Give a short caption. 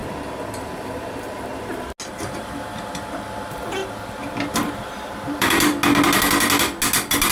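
Mallet with a light rubber-type head striking the steel frame of a Pilates Cadillac to knock a crossbar joint into place. A few separate knocks.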